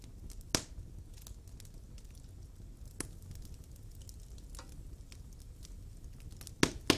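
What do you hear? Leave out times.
Wood logs burning in a fireplace: a low steady rush of flame with irregular sharp crackles and pops.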